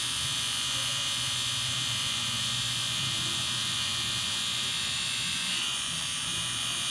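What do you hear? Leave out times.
Electric tattoo machine buzzing steadily as its cartridge needle lines the stencil outline in skin.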